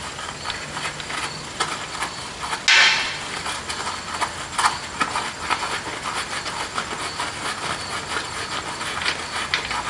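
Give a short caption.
Engine oil dripping and trickling from the drain plug hole into a drain pan, the oil being drained after an engine flush.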